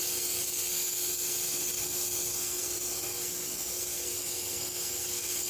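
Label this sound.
belt grinder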